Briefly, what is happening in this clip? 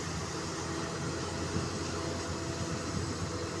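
Komatsu PC450LC excavator's diesel engine running steadily with an even low drone while it works over a loaded dump truck.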